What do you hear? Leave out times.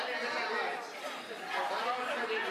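Several people praying aloud at once, their voices overlapping into a continuous babble with no pause, echoing in a large hall.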